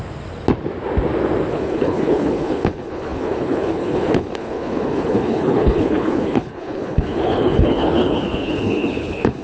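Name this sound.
fireworks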